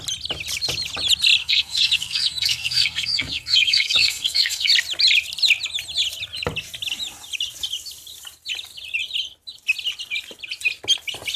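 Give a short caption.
A brood of chicks peeping, many short high-pitched cheeps overlapping almost without a break, with a couple of brief lulls.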